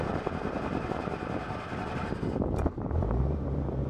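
Kohler 10 kW generator's water-cooled Ford four-cylinder engine cold-started: the starter cranks it for nearly three seconds, then it catches and runs steadily at a low pitch.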